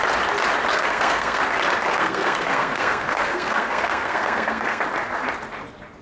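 Audience applauding: many hands clapping steadily, fading out near the end.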